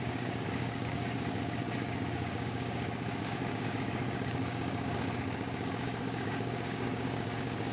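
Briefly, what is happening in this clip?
Large log band saw mill running steadily.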